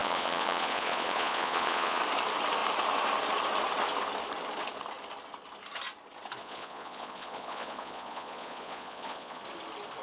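Clockwork tinplate O-gauge train running on tinplate track: a steady whirring of its spring-driven gears and the rattle of wheels on the rails. It is loudest for the first half, then fades as the train draws away.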